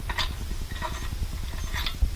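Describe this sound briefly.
Scattered metallic clicks and taps from a 7/8 inch deep well socket and the lock's gold nut as the nut is worked loose and spun off by hand, over a steady low rumble.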